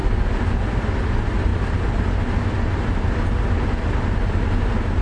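Steady deep hum and rumble inside a VIA Rail passenger car standing at a station, its ventilation fans running on head-end power from the coupled locomotives.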